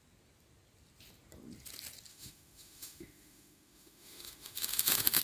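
Dry forest leaf litter rustling and crackling: faint and sparse at first, then a dense run of crackling about four and a half seconds in.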